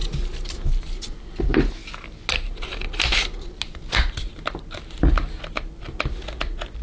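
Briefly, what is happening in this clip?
Hands handling the plastic body of a cordless drill and its opened battery pack: scattered clicks, knocks and rustles of plastic.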